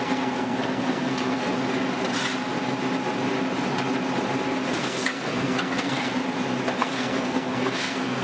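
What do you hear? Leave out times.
LK120 screw oil press running under load, pressing seed, with a steady mechanical drone from its motor and screw.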